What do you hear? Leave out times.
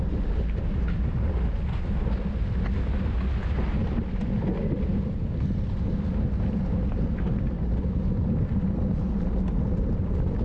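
Loud, steady wind rumble buffeting the microphone of a camera carried on a mountain bike ridden at race speed.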